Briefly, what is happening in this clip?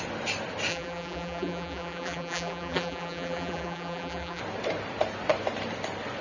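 A kitchen knife scraping the skin of a hand-held pointed gourd (parwal) and cutting through it.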